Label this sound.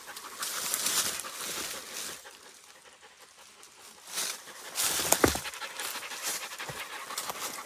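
dog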